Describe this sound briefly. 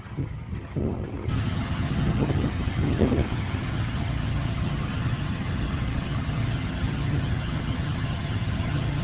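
Diesel city bus engine running with a steady low hum, first heard from the kerb as the bus waits at the stop.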